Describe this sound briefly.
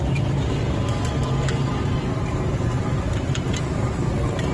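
Steady low rumble of a busy street, with a few short sharp clicks scattered through it.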